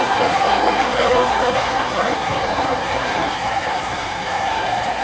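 E231 series 1000 electric train's VVVF inverter and traction motors whining under the floor over steady wheel and rail noise, the whine's tones gliding slowly down in pitch as the train slows.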